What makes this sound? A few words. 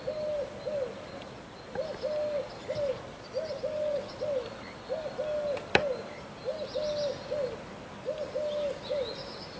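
dove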